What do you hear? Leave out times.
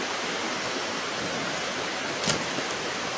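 Steady rushing outdoor background noise.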